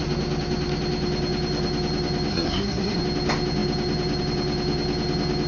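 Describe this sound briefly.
Front-loading washing machine running its spin cycle.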